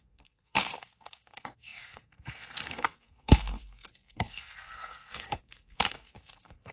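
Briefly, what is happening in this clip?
Dried crispy film being peeled off plastic bowls: irregular sharp cracks and crinkly tearing.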